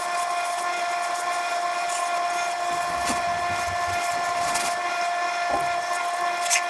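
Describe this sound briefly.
Rubbing, scraping and small knocks of gloved hands and a rag working on a metal fuel oil filter canister, over a steady hum with a clear tone.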